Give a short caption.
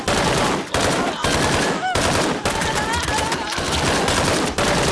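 A handgun firing rapidly and without let-up, shot after shot.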